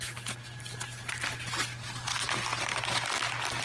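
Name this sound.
fabric bow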